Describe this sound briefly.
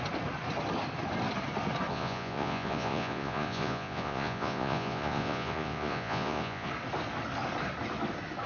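Sri Lanka Railways Class B2b steam locomotive 213: steady steam hiss.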